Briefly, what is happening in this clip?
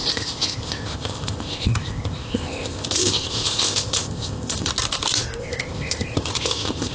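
Elastic bands being stretched and snapped around a sheet of wet balsa on a tube.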